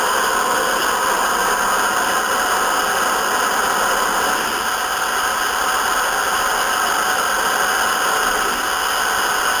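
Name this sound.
hair dryer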